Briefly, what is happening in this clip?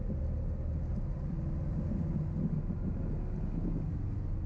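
1966 Triumph Spitfire's four-cylinder engine running steadily on the move, heard from the open cockpit with wind and road noise.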